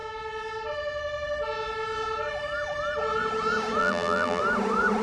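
Emergency vehicle sirens: a high-low two-tone siren stepping between pitches, joined about two seconds in by a fast rising-and-falling wail, growing louder.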